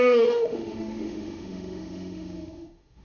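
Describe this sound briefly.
African elephant calling.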